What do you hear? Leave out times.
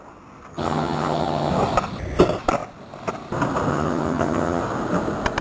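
Skateboard wheels rolling on concrete, broken by sharp clacks of the board popping and landing.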